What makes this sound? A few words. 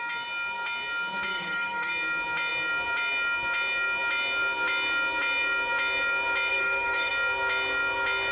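freight train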